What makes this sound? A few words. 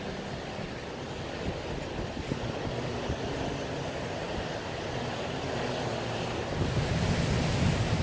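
ocean surf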